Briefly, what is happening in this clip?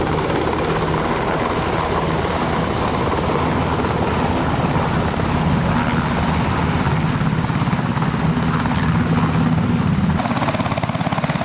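A US Coast Guard MH-60T Jayhawk helicopter's twin turboshaft engines and rotor running.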